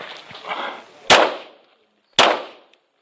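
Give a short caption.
Tanfoglio Stock 2 Xtreme 9mm pistol firing 115-grain factory rounds.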